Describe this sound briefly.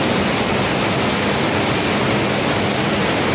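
Heavy thunderstorm rain falling in a steady, even hiss, with no thunderclaps.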